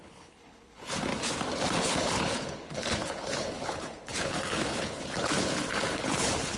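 A padded paper mailer crinkling and scraping against the metal edges of a mailbox compartment as it is tugged out, with small knocks. It starts about half a second in.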